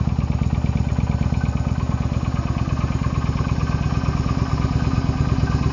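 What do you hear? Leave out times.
Yamaha SRV250's air-cooled V-twin breathing through a SuperTrapp aftermarket exhaust, just started.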